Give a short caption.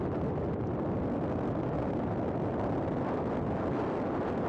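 Loud, steady rush of wind and road noise inside a moving Chevrolet car driving at speed.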